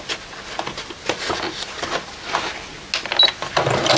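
Sewing machine stopped while two layers of fabric are turned and bent round a curve under the presser foot: soft rustling and scattered light clicks of handling. A few sharper clicks come about three seconds in, just before the machine sews again.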